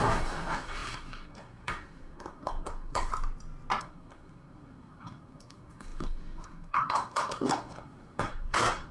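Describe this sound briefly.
A sealed box of trading cards being torn open by hand.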